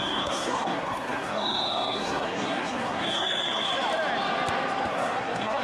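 Echoing hubbub of a busy wrestling tournament hall: many voices talking and calling out at once, with a few sharp knocks. Three long, steady high tones sound over it, about a second each.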